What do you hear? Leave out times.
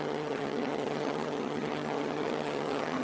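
A field of sportsman sprint cars running at racing speed on a dirt oval. Their engines blend into one steady noise whose pitch wavers slightly.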